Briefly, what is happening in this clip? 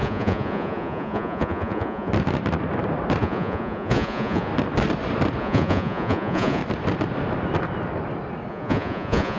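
Fireworks display: aerial shells bursting overhead, with many sharp bangs and crackles in quick succession and no let-up.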